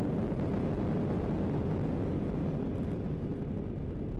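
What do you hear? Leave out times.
Jet airliner's cabin noise on the landing rollout.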